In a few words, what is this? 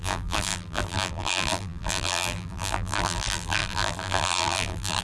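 paper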